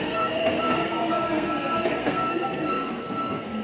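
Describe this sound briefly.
Electric commuter train sounds at a station platform.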